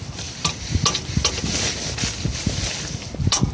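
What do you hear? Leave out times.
Hand ratchet with a Torx bit socket working a bolt on the car's underside, making sharp metallic clicks.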